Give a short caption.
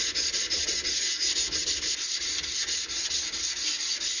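Rusty steel knife blade being sanded by hand.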